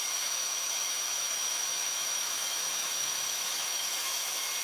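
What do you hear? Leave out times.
Electric chainsaw mill with a 3/8-inch ripping chain sawing lengthwise through an oak log on its automatic feed: a loud, steady whine of motor and chain with several high, constant tones.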